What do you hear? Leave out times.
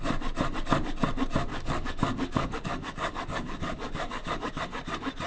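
Japanese pull saw with a 240 mm pipe-saw blade cutting through wood in quick, steady strokes.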